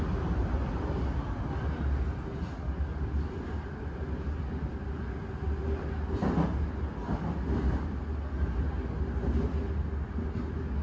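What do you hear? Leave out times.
Osaka Metro 30000 series subway train running along the line: a steady low rumble of wheels on rail with a constant mid-pitched hum.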